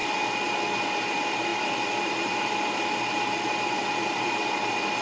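Steady hum of a running appliance motor, with a thin high whine held over it.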